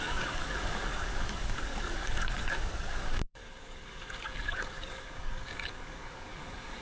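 Shallow surf washing in and water splashing around a person's legs as they wade, a loud, rushing noise. About three seconds in there is a sharp click, and the water sound goes on more quietly after it.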